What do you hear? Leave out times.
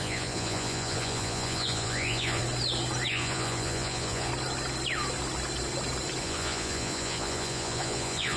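Water pouring and trickling steadily in a thin stream, with birds chirping.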